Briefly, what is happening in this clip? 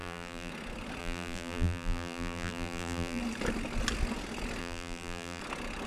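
Mountain bike rolling over rough trail: a steady rumble and rattle of tyres and frame, broken by scattered knocks over bumps, three of them hard.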